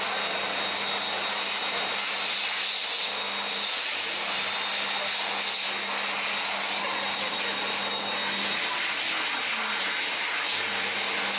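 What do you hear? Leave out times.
Electric wall-mounted hand dryer blowing air steadily, with a motor hum and a thin high whine under the rush of air.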